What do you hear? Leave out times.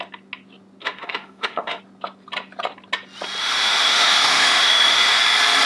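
Cordless drill running into pine table framing.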